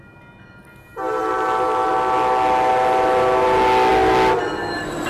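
Horn of an Amtrak Siemens Charger passenger locomotive sounding one long chord of several notes, the grade-crossing warning. It starts about a second in, holds steady for about three and a half seconds and cuts off sharply. The train's rumble carries on as it reaches the crossing.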